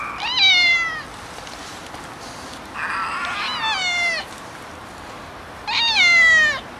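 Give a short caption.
Young stray cats meowing: about six calls in three pairs, most of them sliding down in pitch.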